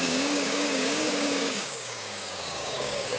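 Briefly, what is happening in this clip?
Chevrolet super stock diesel pulling truck at full power during a pull.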